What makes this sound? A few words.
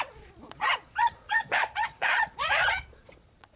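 dog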